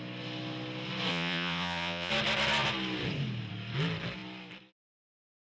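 BIGFOOT #18 monster truck's engine running hard as the truck accelerates over dirt, a loud steady engine note with a rush of noise over it. The pitch dips and climbs again about three seconds in, and the sound cuts off suddenly about four and a half seconds in.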